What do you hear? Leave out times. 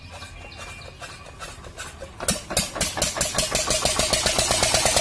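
Single-cylinder diesel water-pump engine being hand-cranked.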